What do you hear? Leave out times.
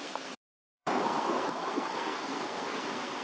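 Steady outdoor background noise of wind and nearby water, an even hiss with no clear single event.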